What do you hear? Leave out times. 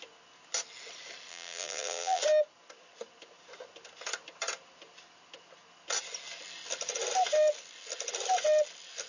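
Hubert Herr cuckoo clock movement calling: a few clicks of the striking mechanism, a single cuckoo call.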